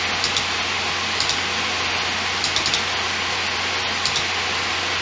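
About five faint computer mouse clicks spread out, each a quick double tick, over a low steady hum.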